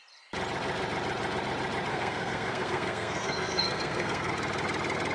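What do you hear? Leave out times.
A tractor engine running steadily with a knocking note, dubbed over the toy tractor scene, with a few bird chirps.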